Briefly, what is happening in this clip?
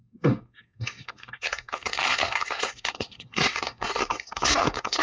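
Two sharp clicks as cards are handled.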